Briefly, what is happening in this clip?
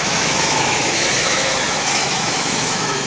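Street traffic: motorcycles and motorized tricycles running along the road in a steady murmur.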